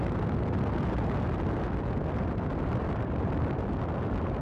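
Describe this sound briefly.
A vehicle driving on a mountain road: the steady rumble of engine and tyres, with wind buffeting the microphone.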